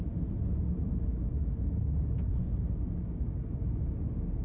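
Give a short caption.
Steady low rumble of a car being driven, engine and tyre noise heard from inside the cabin, swelling a little now and then.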